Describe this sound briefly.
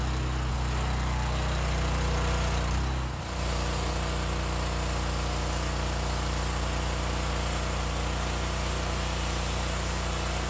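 Gas-engine pressure washer running steadily, its spray hissing against the truck.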